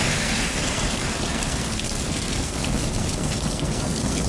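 Steady rain falling, an even hiss with scattered sharp drop ticks from about halfway in.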